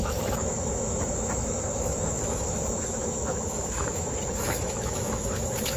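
Steady chorus of insects, with soft footsteps on a dirt trail scattered with leaves.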